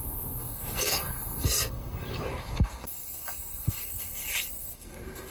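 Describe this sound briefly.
Soft handling noises of small cardboard medicine boxes turned and shifted in the hand: scattered light rustles and clicks.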